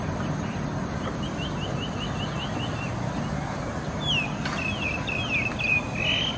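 Birds singing: a quick run of about eight short high chirps, then a louder phrase of clear down-slurred whistles in the last few seconds, over a steady low background rumble.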